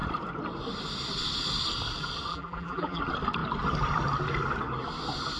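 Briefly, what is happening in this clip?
Scuba diver breathing underwater through a demand regulator.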